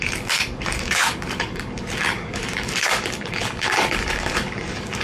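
Clear plastic wrapping crinkling as it is pulled off a planner by hand: several sharp crackles with quieter rustling between them.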